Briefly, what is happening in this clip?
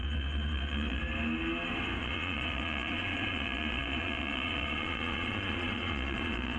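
Gyrocopter engine and propeller running steadily.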